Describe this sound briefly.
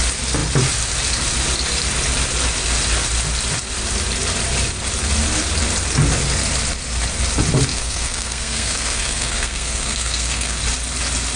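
Strips coated in red chili seasoning sizzling steadily in hot oil in a nonstick frying pan, with a few light clicks as wooden chopsticks turn them.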